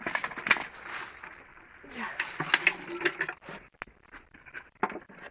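Hot charcoal being tipped out of a clay-lined jiko onto a metal lid, the pieces clattering and scraping in a run of small knocks, densest at the start and again about two seconds in.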